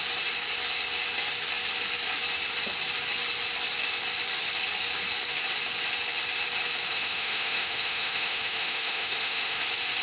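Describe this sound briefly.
Fog machine hissing steadily as it pumps fog into the room.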